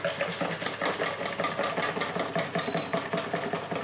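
Wire whisk beating an egg-yolk and sugar mixture in a bowl, a quick, even run of light strokes, as hot milk is poured in to temper it for crème pâtissière.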